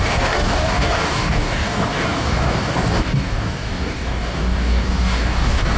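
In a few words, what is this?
outboard motor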